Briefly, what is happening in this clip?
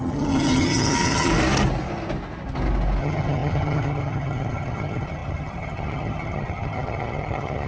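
A Nissan S13's swapped 1JZ inline-six heard from inside the cabin, accelerating hard in several pulls.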